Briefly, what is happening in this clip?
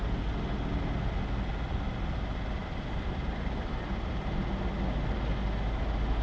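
Car driving slowly, its engine and tyre noise picked up by a camera mounted on the outside of the car.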